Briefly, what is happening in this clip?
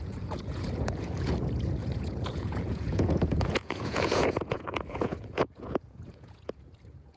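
Wind buffeting the microphone with choppy lake water slapping and splashing around a kayak and its paddle.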